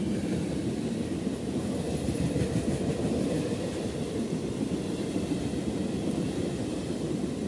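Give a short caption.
A regional passenger train.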